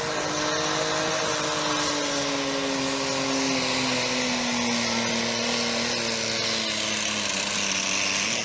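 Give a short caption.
Heavily modified riding lawn mower engine at full throttle pulling a sled, its pitch slowly falling as the load builds.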